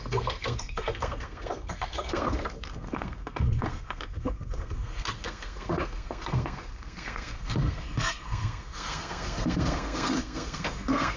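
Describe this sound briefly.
Scattered knocks, clicks and rustling from cat food and a stainless steel bowl being handled.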